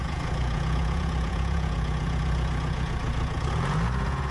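Old P&H excavator's Detroit Diesel engine idling steadily, just started, with a brief rise in revs shortly before the end. The owner suspects junk water in the fuel is keeping it from making power.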